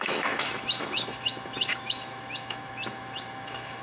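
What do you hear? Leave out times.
Newly hatched chicks peeping inside a small egg incubator.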